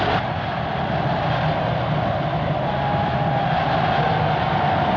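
Steady rumble of vehicle engines under a hiss, with a slight shift in the sound about half a second in.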